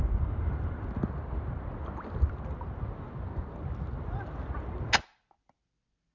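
Sea water sloshing around a camera held at the waterline, with a low rumble on the microphone. About four and a half seconds in there is one sharp crack, and the sound cuts off to silence.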